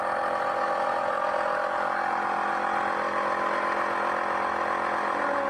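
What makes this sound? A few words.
smoke machine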